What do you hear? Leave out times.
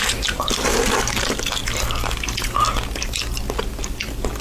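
Boiled crustacean shells cracking and being pulled apart by hand, mixed with biting and chewing of the meat: many short, crisp cracks and crunches.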